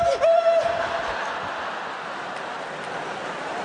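A man's voice imitating a nervous big truck: a held, wavering high-pitched whine that stops about a second in. Then comes a steady wash of crowd laughter and applause.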